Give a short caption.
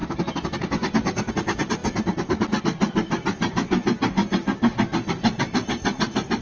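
Steam locomotive hauling carriages across a viaduct.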